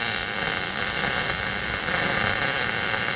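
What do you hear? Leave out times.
MIG welder arc on steel.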